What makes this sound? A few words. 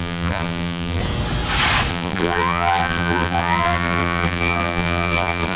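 pallet jack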